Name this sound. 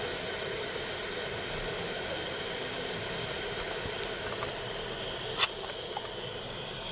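hiss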